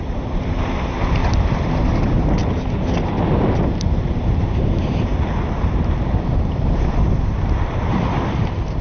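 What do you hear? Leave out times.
Wind buffeting an action camera's microphone while it moves down a groomed ski slope, mixed with the hiss and scrape of edges sliding on packed snow.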